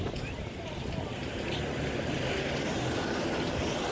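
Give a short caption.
Outdoor seaside street ambience: steady traffic noise and the murmur of people's voices.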